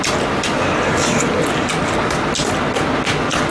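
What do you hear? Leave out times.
A person chewing a mouthful of shrimp sushi close to the microphone: scattered wet mouth clicks and smacks, irregular and sharp, over a low steady hiss.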